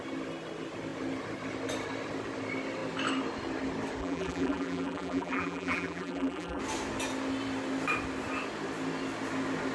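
Ceramic tea cups clinking and knocking as they are taken from a kitchen drawer and set down one by one on a countertop, a string of light knocks spread out irregularly, over a steady low hum.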